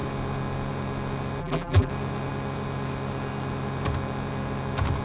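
Computer keyboard being typed on in short clusters of a few keystrokes with pauses between, over a steady low hum.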